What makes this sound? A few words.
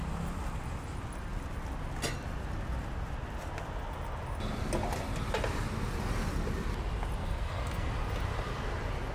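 street ambience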